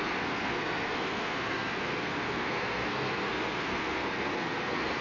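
Steady roar of city street traffic, an even wash of noise with no single sound standing out.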